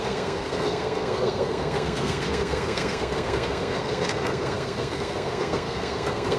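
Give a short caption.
Diesel railcar running along the line, heard from inside the passenger cabin: a steady running drone with the clickety-clack of the wheels over rail joints.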